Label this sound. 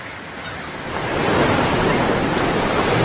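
waves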